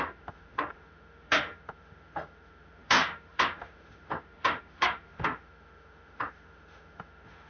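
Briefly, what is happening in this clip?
Chopping on a cutting board: about thirty sharp knocks in uneven groups.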